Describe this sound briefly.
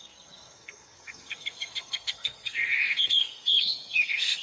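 A hwamei singing a long run of loud, varied whistled and warbled phrases.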